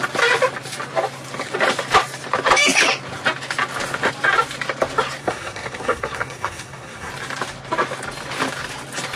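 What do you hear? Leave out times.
Packaging of a trading-card collection box being opened.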